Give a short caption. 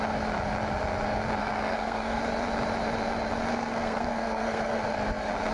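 Homemade quadcopter's electric motors and propellers running steadily, heard close up from the GoPro mounted on it: a loud, even whirring hum with a few held tones.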